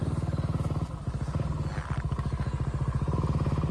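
Motorcycle engine running at low revs close to the microphone, a steady rapid throb that grows a little louder near the end.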